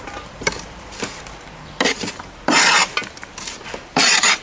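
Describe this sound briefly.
Cooking utensils scraping and rubbing against a dish or pan in about a dozen short, irregular strokes.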